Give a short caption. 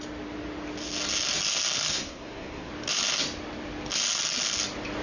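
Electric arc welder tacking thin steel plate.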